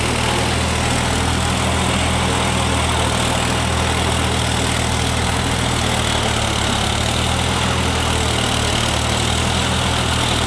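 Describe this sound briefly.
John Deere PowerPro tractor's three-cylinder diesel engine running steadily as the tractor drives through deep mud, heard close up from the driver's seat.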